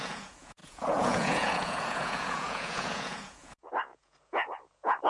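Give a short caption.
Nile monitor lizard hissing in two long, rough breaths.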